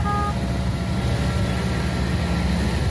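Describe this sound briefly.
Motorboat engine running steadily under way, with water rushing in the churning wake.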